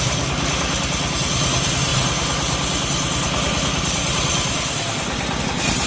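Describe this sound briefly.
Homemade engine-driven bandsaw mill running, its blade sawing lengthwise through a hard johar log. A steady engine drone sits under the cutting noise, which swells and eases several times during the pass.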